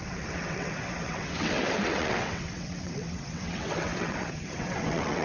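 Small waves of a calm sea lapping onto a sand-and-pebble shore, three gentle washes with the biggest about two seconds in, over a faint steady low hum.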